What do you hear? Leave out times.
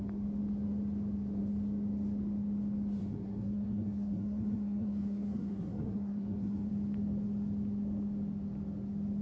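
Dnipro-T203 trolleybus running, heard from inside the passenger cabin: a loud steady electrical hum over low road rumble.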